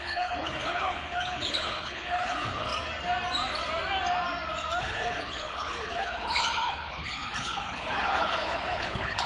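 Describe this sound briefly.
Live basketball game sound in a large gym: the ball dribbling on the hardwood court under overlapping voices from the crowd and benches.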